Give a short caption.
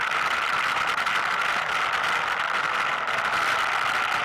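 ATV (quad) engine running steadily while the quad rides along a gravel wash, with a light rattle.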